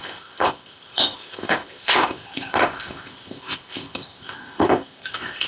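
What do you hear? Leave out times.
Metal spoons and chopsticks clinking against ceramic soup bowls, sharp clicks scattered throughout, with wet slurping and chewing of sujebi soup in between.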